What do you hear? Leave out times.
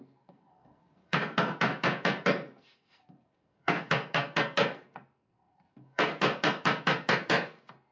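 A chisel being struck repeatedly to chop waste wood from a carved panel.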